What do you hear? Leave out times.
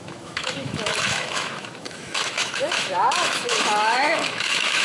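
Plastic roller-skate wheels clicking and rattling irregularly over rough pavement as a child is led along on skates, with voices talking between the clicks.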